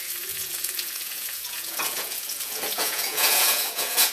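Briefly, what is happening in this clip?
Sliced onion, cabbage and carrot sizzling in hot oil in a metal kadhai on a high flame, just after being added.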